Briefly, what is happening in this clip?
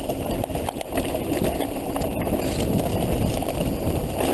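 Mountain bike ridden over rough ground: a steady rumble of tyres and wind noise with continual rattling clicks and knocks.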